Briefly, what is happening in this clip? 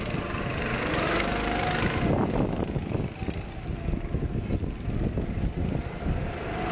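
Small petrol go-kart engines running on the track, their note rising and falling as the karts speed up and slow through the corners.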